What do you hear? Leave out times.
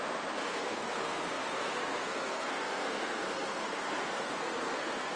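Waterfall's water rushing steadily, an even hiss-like noise with no breaks.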